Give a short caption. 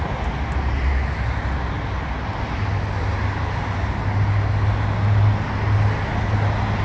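Steady traffic noise from vehicles on rain-wet roads.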